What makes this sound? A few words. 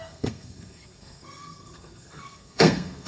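machete chopping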